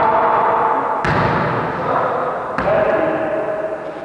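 Two sharp smacks of a volleyball being hit, about a second and a half apart, each ringing on in the echo of a large gym hall, with players' voices calling out.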